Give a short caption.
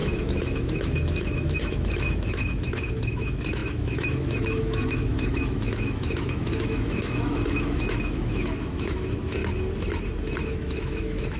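Irregular small clicks and clinks of a foot pump's metal hose nozzle and frame being handled, over a low rumbling noise.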